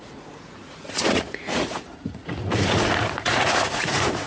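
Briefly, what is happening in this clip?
A chest-of-drawers drawer being handled and slid shut.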